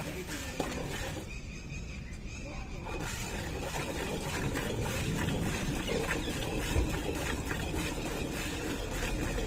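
Milk squirting into a pail in quick repeated streams as a buffalo is milked by hand.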